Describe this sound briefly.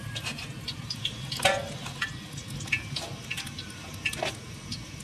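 Hands handling floured fish on a steel tray: scattered light clicks and taps.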